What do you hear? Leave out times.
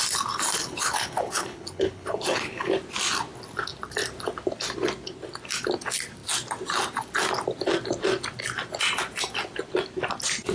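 Close-up chewing and crisp crunching of food: moong papad cracking as it is bitten and broken, mixed with softer chewing of rice and chickpea curry.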